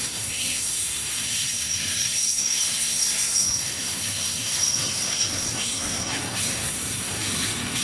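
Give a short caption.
Double-stack intermodal freight cars rolling past: steady wheel-on-rail noise with thin, high wheel squeals that come and go, and occasional clanks from the cars.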